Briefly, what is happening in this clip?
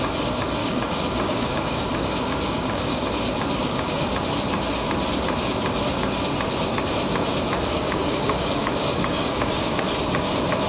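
2007 Mitsubishi D3000LX6 six-colour 40-inch sheetfed offset press running on test.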